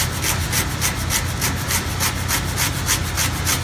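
Fresh horseradish root being grated by hand on a flat metal grater, the root rasping against the blades in quick, even strokes, about six a second.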